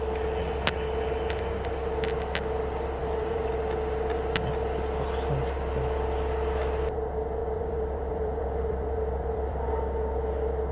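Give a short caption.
Diesel railcar idling while it stands at the platform, heard inside the car.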